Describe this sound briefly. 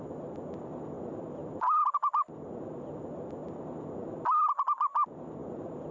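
Zebra dove (perkutut) lure call.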